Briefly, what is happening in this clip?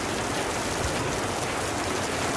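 A steady, even hiss like falling rain, holding one level throughout.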